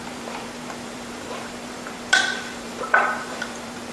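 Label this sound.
dropper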